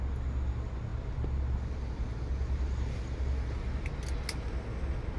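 Seat harness buckle being fastened: a few sharp metallic clicks about four seconds in, over a steady low rumble.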